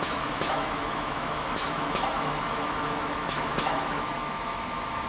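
Steady machine hum with a constant high tone from a Tsugami SX20-C CNC Swiss-turn lathe and its open electrical cabinet. Three pairs of short, sharp hisses break in about every one and a half seconds.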